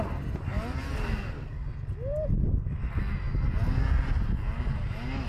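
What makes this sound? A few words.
snowmobile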